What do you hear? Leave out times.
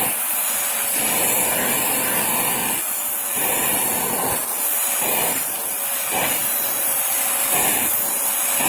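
Vacuum cleaner running with its hose nozzle drawn over a cat's fur for grooming.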